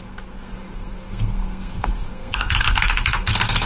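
Fast typing on a computer keyboard: a quick run of key clicks that starts about two and a half seconds in, after a few faint isolated clicks.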